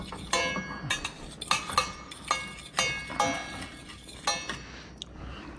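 A fork clinking and scraping against the Instant Pot's stainless steel inner pot while stirring spices into hot oil. The clinks come irregularly, about one a second, each ringing briefly.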